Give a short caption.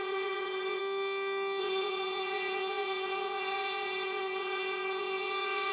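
Federal STL-10 eight-port, 10-horsepower outdoor warning siren sounding a steady alert on its monthly test, holding one unchanging pitch with strong overtones at an even volume.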